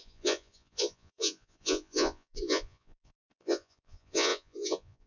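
A small toy tapped against a hardcover book's cover: about a dozen quick, sharp taps at an uneven pace.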